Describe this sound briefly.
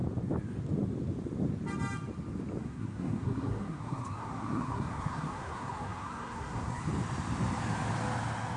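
City street traffic.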